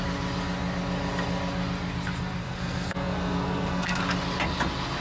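Rollback tow truck's engine idling steadily while a wheel strap is tied down on the bed, with a few sharp ratchet clicks around four seconds in.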